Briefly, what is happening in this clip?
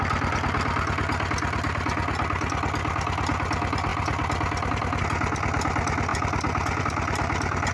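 Chief 23 hp single-cylinder diesel engine running steadily with a rapid, even exhaust beat, driving a tube-well water pump by flat belt.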